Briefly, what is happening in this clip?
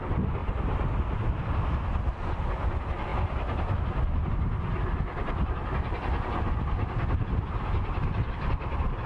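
Steam locomotive hauling a passenger train, its exhaust and the rolling train heard as a steady noise with no single sharp event.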